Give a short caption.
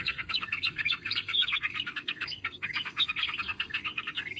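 Bulbuls chattering in a dense, fast run of chirps, the noisy calling used as a bird lure.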